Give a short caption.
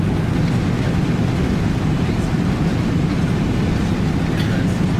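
Boeing 777-300ER's GE90 engines at takeoff thrust during the takeoff roll, heard inside the cabin as a loud, steady low rumble.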